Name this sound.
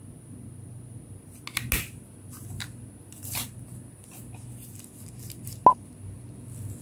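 makeup compact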